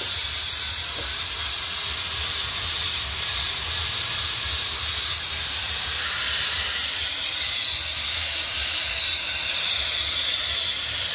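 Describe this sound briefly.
Electric angle grinder with an abrasive disc grinding a steel knife blank: a harsh grinding rasp under a high whine that dips and recovers in pitch over and over.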